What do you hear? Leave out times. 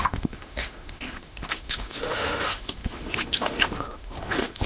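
Close-miked eating of noodles in a thick spicy sauce: wet slurps and chewing, with chopsticks scraping a stainless steel bowl.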